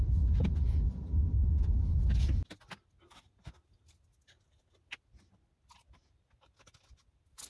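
A loud low rumble that cuts off suddenly about two and a half seconds in. After it come faint small clicks and taps of plastic bottles and a plastic cup being handled, with one short scratchy rustle near the end.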